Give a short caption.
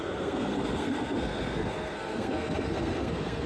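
R211A subway train pulling out.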